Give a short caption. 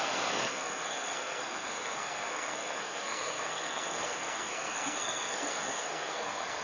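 Summer forest ambience: a steady high-pitched insect hum with faint scattered bird chirps.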